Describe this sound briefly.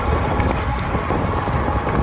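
A fat-tire e-bike's Bafang 750 W rear hub motor whining steadily under steady rumble from the wheels and tyres, heard close to the frame while riding on pavement.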